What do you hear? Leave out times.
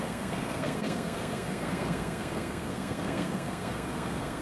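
Wheels of a freight train's container flatcars clattering over rail joints as the last wagons pass and the train draws away, the clatter fading steadily.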